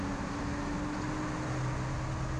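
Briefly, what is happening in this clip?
Jeep CJ5 engine running steadily under light load as it drives slowly over gravel.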